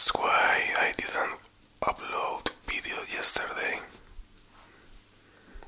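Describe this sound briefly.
Close-miked mouth and tongue sounds: breathy, whisper-like mouth noises with sharp wet clicks, coming in short bursts with brief pauses between.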